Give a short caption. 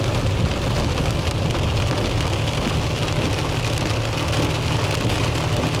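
Heavy rain falling steadily on a moving vehicle's roof and windscreen.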